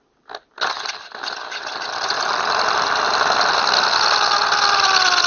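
Electric drill starting about a second in, after a couple of short clicks, and running steadily as its bit drills out the stripped bar-stud hole in a Stihl chainsaw's crankcase. Its pitch sags a little near the end as the bit bites.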